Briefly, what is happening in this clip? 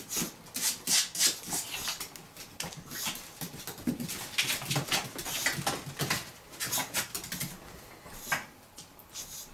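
A chihuahua and a ferret scuffling in play: quick claw scratches and taps on a hardwood floor mixed with rustling fabric.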